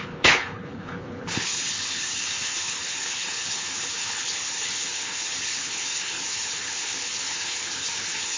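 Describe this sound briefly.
Railcar toilet flushing.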